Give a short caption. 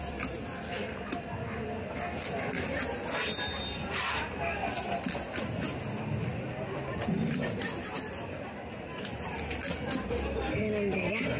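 Cleaver chopping a wallago catfish into steaks on a wooden block: irregular sharp knocks and cuts, with indistinct voices in the background.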